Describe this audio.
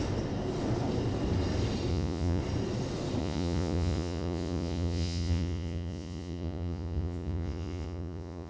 Soundscapes > Urban
Subway Train Passing
Sound of the tunnelbana (local subway) passing twice up close, at about 10m away and then a tramway passing in between further away. Distant highway in the background. Recorded in 6 channels surround, L, R, Ls, Rs, Lt and Rt. The uploaded file has10 channels to easily fit into a Dolby Atmos bed track in the following channel layout: L, R, C, LFE, Ls, Rs, Lr, Rr, Lt, Rt. The C, LFE, Lr and Rr are left empty. Try panning the surrounds into the rear channels to get a more immersive sound.